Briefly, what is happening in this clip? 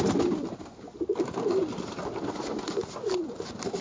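Domestic fantail pigeons cooing over and over in short bending calls.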